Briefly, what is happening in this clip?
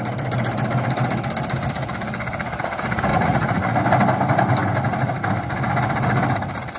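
Tractor engine running steadily while driving a rear-mounted shredder that chops banana stalks, the engine note shifting a couple of times.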